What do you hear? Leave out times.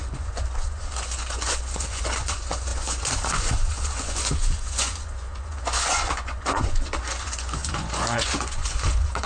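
A sealed Panini Mosaic basketball trading-card hobby box being torn open and its foil packs pulled out. The sound comes as a series of separate rips and crinkles of wrapping and cardboard.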